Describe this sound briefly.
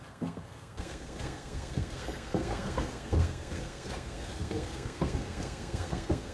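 Wooden spoon stirring and scraping scrambled eggs with tomato, onion and chile in a nonstick frying pan, with the eggs sizzling.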